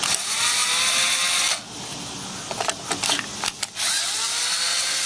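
DeWalt cordless screwdriver turning a nut in two spells, each a whine that rises as the motor spins up and then holds steady, with a few sharp clicks between them about two and a half seconds in. Its battery is nearly flat.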